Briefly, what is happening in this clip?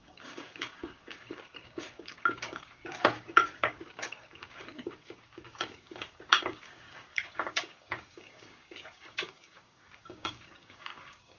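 Spoons clinking and scraping in ceramic bowls as rice and squid sashimi are stirred and scooped: many short, irregular clicks and scrapes.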